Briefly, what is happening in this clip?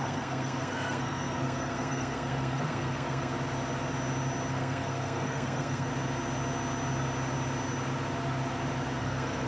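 Fishing trawler's engine and deck winch machinery cut in abruptly and run loudly and steadily, with several steady tones.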